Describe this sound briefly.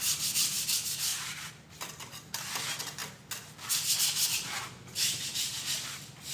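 Trowels scraping skim coat onto a concrete wall in repeated, irregular rasping strokes.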